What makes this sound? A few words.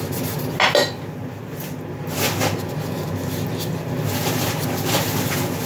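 spoon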